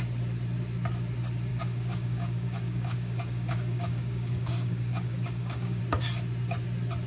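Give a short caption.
Chef's knife chopping onion on a wooden board.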